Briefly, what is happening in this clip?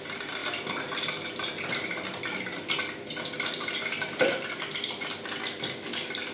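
Kakloo plantain-fritter batter deep-frying in hot oil: a steady sizzle with many small pops and crackles.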